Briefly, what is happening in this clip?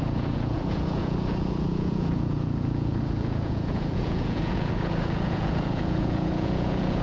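Motorcycle engine running at road speed.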